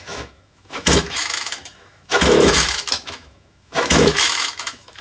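Recoil pull-starter of a 1/5-scale RC car's two-stroke engine yanked three times, about a second and a half apart, the engine turning over briefly on each pull without running on. A cold start with no choke.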